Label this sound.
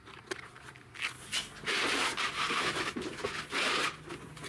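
vinyl flooring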